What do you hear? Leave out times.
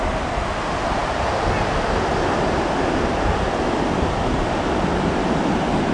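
Ocean surf washing steadily onto a sandy beach, with wind rumbling on the microphone.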